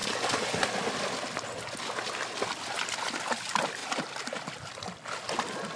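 A dog splashing and paddling as it swims out through shallow water, a steady rush of splashing with irregular slaps. A brief wavering whine comes near the end.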